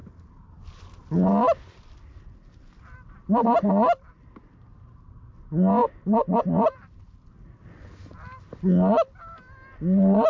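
Canada goose calls blown by hunters: loud, close honks and clucks in five bursts, each note breaking sharply upward in pitch, with a quick run of about four clucks in the middle. Fainter honks from geese further off come in between.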